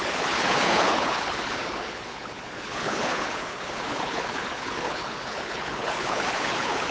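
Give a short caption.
Surf washing up a sandy beach: foaming waves rushing in over the sand and draining back.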